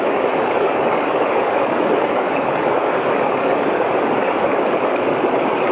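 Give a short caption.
Small waterfall cascading over rocks into a creek: a steady, unbroken rush of water.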